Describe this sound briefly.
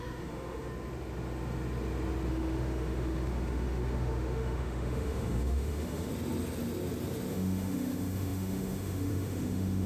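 Diesel railcar express train idling at the platform, its engines running steadily.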